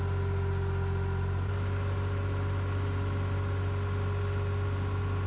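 An engine running steadily at constant speed: an even, unchanging hum.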